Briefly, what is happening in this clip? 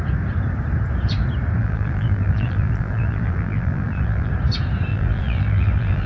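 Birds chirping and calling at sunrise.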